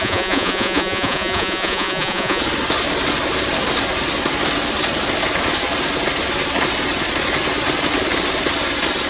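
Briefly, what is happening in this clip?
Stationary engine running steadily, driving a homemade circular-saw bench with its blade spinning.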